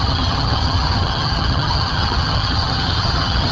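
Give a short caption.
Crickets chirping steadily in a high, even pulsing trill, over a constant low rumble.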